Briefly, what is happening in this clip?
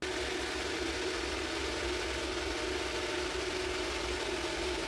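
Preethi Zodiac mixer grinder running with its small jar, grinding soaked urad dal into idli batter.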